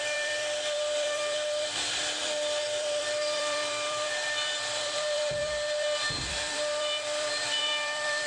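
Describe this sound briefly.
CNC router spindle running with a steady high whine while the router bit mills a carved relief into a wooden panel, the cutting adding a constant hiss.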